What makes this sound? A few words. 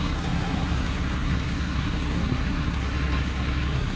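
tractor engine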